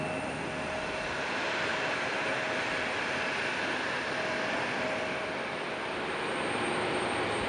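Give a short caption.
Turbofan engines of a taxiing Embraer E170 regional jet running at low power: a steady jet whine with a clear held tone.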